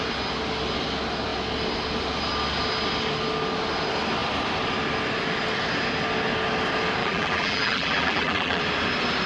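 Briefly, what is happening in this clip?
Boeing 777-300ER's twin GE90-115B turbofan engines running as the airliner comes in low and lands.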